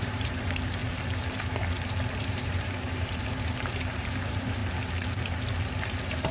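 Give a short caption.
Chicken karaage deep-frying in a pot of oil kept at high heat: a dense, steady crackling sizzle of many bubbles.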